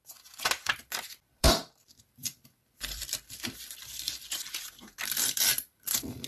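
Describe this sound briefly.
Close-up paper crafting sounds: paper rustling and crinkling in a string of sharp clicks and rustles as scrap papers and a clear plastic journal sleeve are handled.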